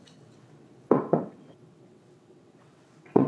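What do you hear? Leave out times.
Tableware knocking on a wooden table, with a glass beer mug set down.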